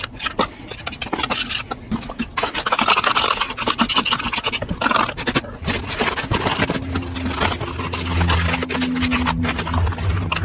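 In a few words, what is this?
brush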